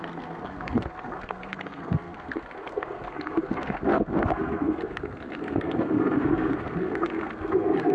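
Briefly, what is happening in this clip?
Underwater sound picked up by a snorkeler's camera.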